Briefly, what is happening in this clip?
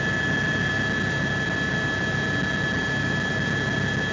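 Bell 206 helicopter cabin noise in flight: the turbine's steady high whine over a constant rush of engine and rotor noise.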